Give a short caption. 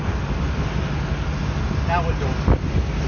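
Open-top 1963 Ford Falcon Futura convertible under way at road speed: its 144 cubic-inch straight-six engine running with steady road noise and wind buffeting the microphone, and a few short thumps.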